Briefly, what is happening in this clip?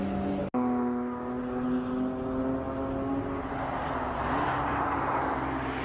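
Several cars driving hard through a track corner, their engines held at high, steady revs, with the pitch sliding down as one passes.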